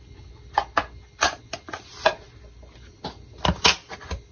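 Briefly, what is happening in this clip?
Clicks and knocks of an Intratec Tec-9 pistol's upper receiver as it is slid onto and seated on its lower. There are a few faint taps first.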